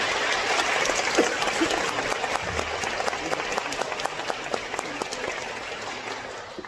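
Audience applauding: dense clapping that slowly dies away near the end.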